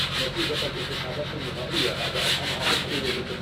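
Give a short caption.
Hand sanding of a wooden cupboard-door panel: sandpaper rubbing across the wood in repeated back-and-forth strokes.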